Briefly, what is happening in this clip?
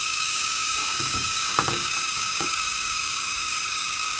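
Steady high-pitched insect chorus, several shrill tones held level.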